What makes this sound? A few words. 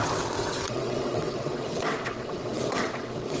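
frying potatoes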